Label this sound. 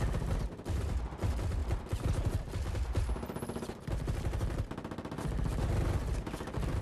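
gunfire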